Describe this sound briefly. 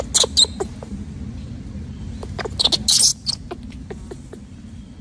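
Newborn macaque giving short, high-pitched squeals in quick runs.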